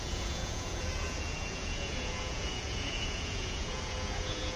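Heavy monsoon rain falling steadily on pavement and umbrellas, an even hiss, with faint high tones in the middle.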